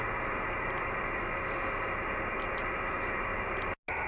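Low, steady hiss with a few faint clicks in the second half.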